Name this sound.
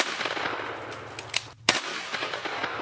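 shotgun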